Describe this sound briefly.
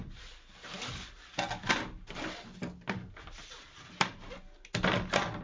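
Track-saw guide rails and their joining bar being handled, with a string of knocks and thunks as they are moved about.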